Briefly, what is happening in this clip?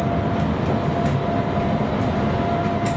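Sprinter electric train running steadily along the track, heard from the driver's cab: a constant rumble of wheels on rails with a steady tone above it.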